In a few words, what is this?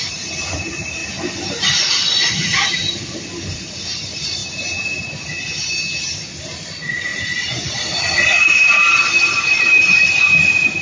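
freight train wheels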